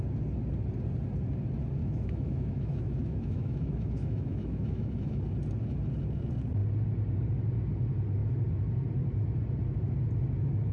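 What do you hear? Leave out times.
Steady in-flight cabin noise of an Airbus A350-1000 in its climb, heard at a window seat: engine and airflow noise with a deep hum under a broad rush.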